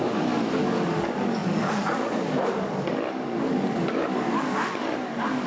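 A column of motorcycles, V-twin cruisers among them, riding past at low speed, many engines running and revving at once, their pitch rising and falling as each bike goes by.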